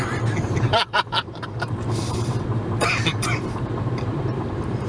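Steady low drone of a car driving at highway speed, heard from inside the cabin: engine and tyre noise. A couple of short bursts of voice cut in about a second in and again about three seconds in.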